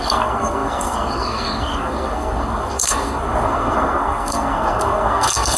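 Masking tape being peeled slowly off the painted diecast metal body of a toy car, with one sharp click about two and a half seconds in and a few more clicks near the end. Faint birdsong in the background.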